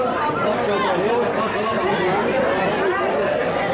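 Several people talking over one another: table chatter.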